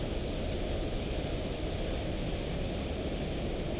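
Steady wind rumbling on the camera microphone, an even low noise with no breaks.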